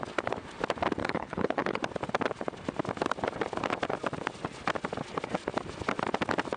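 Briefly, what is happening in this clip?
Loud, irregular rattling and buffeting noise from a moving vehicle, with rapid knocks running together.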